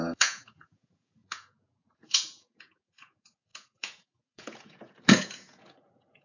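A Ramune marble-soda bottle being opened: a run of sharp plastic clicks as the opener is handled and set on the neck, then a loud pop about five and a half seconds in as the glass marble is pushed down into the bottle, followed by a brief fizzing hiss.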